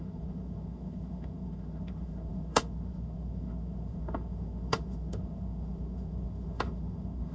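Handful of small, sharp clicks and ticks from hands handling feathers and a hook at a fly-tying vise, the loudest about two and a half seconds in, over a steady low hum.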